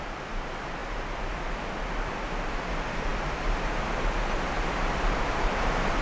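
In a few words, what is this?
rifle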